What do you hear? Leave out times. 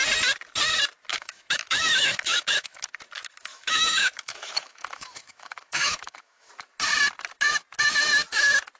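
Jigsaw cutting the sink opening in a kitchen worktop, running in short choppy stretches with brief gaps and a wavering motor whine.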